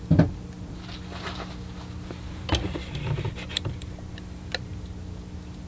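A few soft clicks and finger taps on a Victron GX Touch 50 touchscreen display and its mount as it is pressed into place and tapped, over a faint steady electrical hum.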